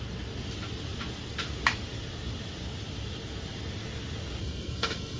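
Flat iron being drawn through straight wig hair, with a few sharp clicks from the iron, two pairs about three and a half seconds apart, over a steady background hum like a fan.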